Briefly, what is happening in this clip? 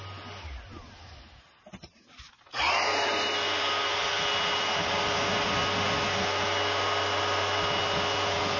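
Vacuum cleaner motor winding down and going nearly quiet.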